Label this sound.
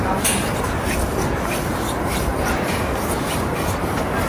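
footsteps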